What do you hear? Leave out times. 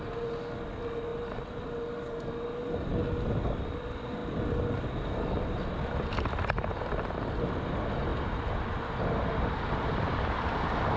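Wind buffeting and road rumble from a bicycle ride, picked up by a handlebar-mounted action camera's microphone, with short knocks from bumps in the road.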